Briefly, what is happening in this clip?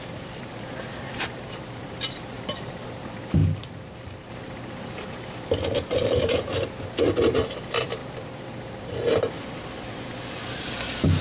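Broken glazed ceramic cookie jar pieces clinking, tapping and scraping against each other as they are handled and fitted together.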